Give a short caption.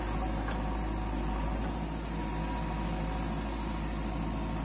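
JCB 3DX backhoe loader's diesel engine running steadily under digging load as the backhoe arm and bucket work, with a few short knocks along the way.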